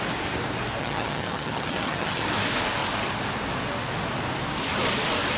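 Steady hiss of a rain-wet city street, swelling twice: once about two and a half seconds in and again near the end.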